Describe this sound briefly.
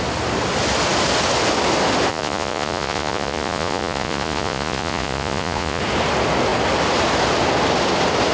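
Small waves washing in over a flat sandy beach, a steady surf hiss that swells and fades in slow rolls.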